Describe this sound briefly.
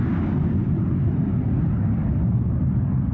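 Bombardier Challenger 300 business jet's twin Honeywell HTF7000 turbofans at takeoff power through the takeoff roll: a steady high whine over a deep rumble.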